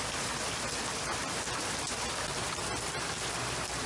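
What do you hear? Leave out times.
Steady rain falling on leaves and into a puddle on pavement, with many small drop ticks.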